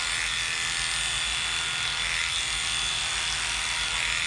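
Electric dog grooming clippers with a very short number 10 blade, running steadily as they shave the dog's body coat close to the skin: a steady hum with a thin high whine.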